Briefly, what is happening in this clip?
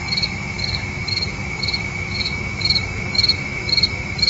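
Night insects, crickets.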